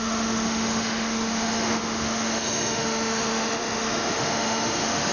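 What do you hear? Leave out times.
Steady, loud industrial noise of an aluminium wheel forging hydraulic press line: a dense hiss with a low hum that comes and goes several times.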